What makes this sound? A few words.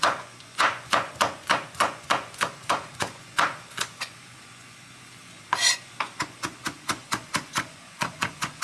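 knife chopping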